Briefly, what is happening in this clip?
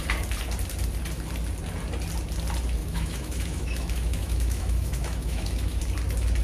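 Many mice scurrying over a grain-strewn floor and a wire-mesh trap, making a dense patter of small clicks and scratches with occasional faint squeaks, over a steady low hum.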